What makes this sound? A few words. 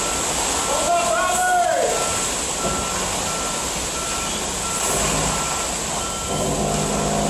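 construction machinery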